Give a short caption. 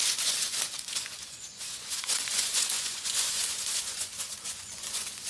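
Dogs digging and scrabbling in dry leaf litter at the hollow base of a tree.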